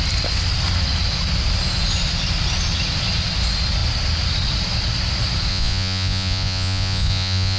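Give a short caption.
Open-field outdoor ambience: a steady low rumble of wind buffeting the microphone, a constant high-pitched drone, and scattered faint bird chirps.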